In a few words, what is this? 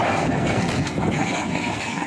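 wind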